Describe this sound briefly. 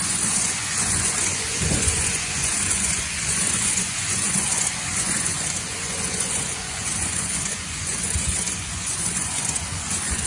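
TOMIX N gauge E231 series model train running along sectional track: a steady rattle of small wheels on the rails, dense while the cars pass close.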